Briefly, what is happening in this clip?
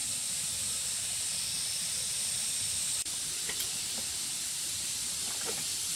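A steady, high hiss that grows louder, with a few faint knocks along the way.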